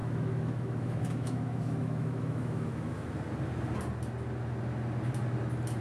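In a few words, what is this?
elevator pump motor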